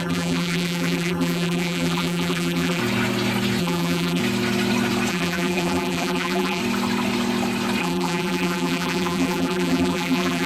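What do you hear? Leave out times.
Saltwater aquarium equipment running: a steady electric pump hum with water circulating and trickling through the tank system.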